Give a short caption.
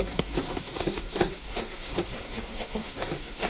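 Soft, irregular tapping and rustling as sheep shuffle about and rub against a person, over a steady faint hiss.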